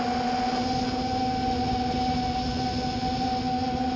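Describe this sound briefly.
FPV racing drone's brushless motors and propellers whining at a nearly steady pitch, close up through the drone's onboard camera, held at cruising throttle.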